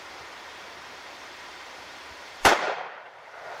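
A single rifle shot about two and a half seconds in: one sharp crack with a short fading tail. It is a test shot to check that a rifle which misfired now fires.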